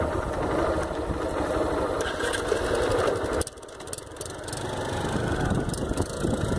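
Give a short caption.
Motorcycle engine running as the bike is ridden, mixed with wind noise on the microphone.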